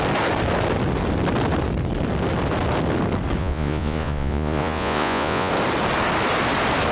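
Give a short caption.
Loud, steady wind noise of freefall rushing over and buffeting a helmet-mounted camera's microphone.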